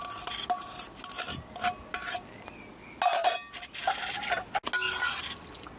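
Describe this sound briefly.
Metal spoon scraping and clinking against enamel bowls, each clink ringing briefly: marinade scraped out of a small bowl.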